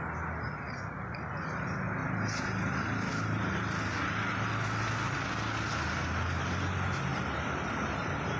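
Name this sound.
vehicle engine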